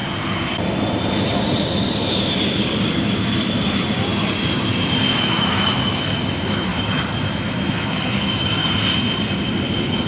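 Sukhoi Su-22's Lyulka AL-21F-3 turbojet running at taxi power: a loud, steady rush with a high whine that rises slightly about a second in and then settles.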